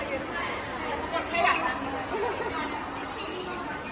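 People talking and chattering, several voices overlapping.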